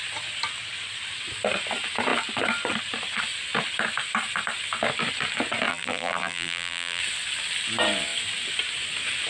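A spatula scraping and tapping against a plastic bowl, a quick run of sharp clicks for several seconds, then a wok of stir-fried spice paste and vegetables sizzling with a steady hiss.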